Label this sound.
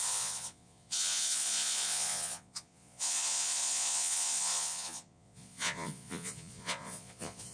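ratchet wrench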